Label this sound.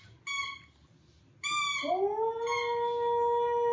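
dog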